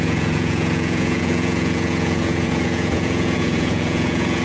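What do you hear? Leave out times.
Tractor engine running steadily as it drives a PTO-powered cone log splitter, with logs pressed onto the spinning screw cone.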